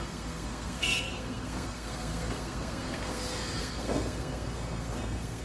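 Sumitomo 210 excavator's diesel engine running steadily while it swings and loads a dump truck, with a short high-pitched squeak about half a second in.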